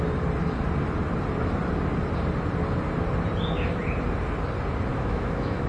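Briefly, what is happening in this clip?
Steady low outdoor background rumble.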